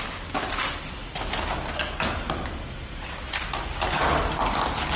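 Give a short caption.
Footsteps crunching and scuffing on loose rubble and gravel over a concrete floor, irregular.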